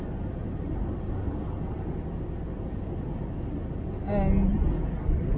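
Steady road and engine noise inside the cabin of a moving car. A brief voice sound comes about four seconds in.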